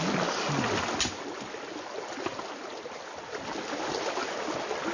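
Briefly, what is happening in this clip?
Creek water running steadily.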